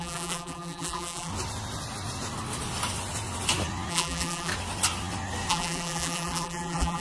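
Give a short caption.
Backpack brush cutter with a metal blade running steadily while cutting lawn grass, with scattered sharp clicks and ticks throughout.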